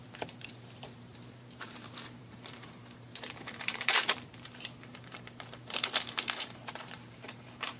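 Force of Will trading cards being handled and laid down on a pile: soft clicks and crinkling rustles that come in two busier bursts, a little after three seconds in and around six seconds in.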